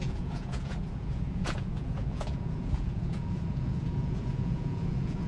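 Boeing 737-800 cabin on the ground: a steady low rumble, with scattered clicks and knocks and a faint steady whine in the second half.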